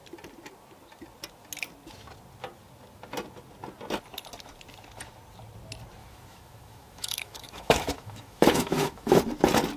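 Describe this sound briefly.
Irregular clicks and light knocks of small hard parts being handled.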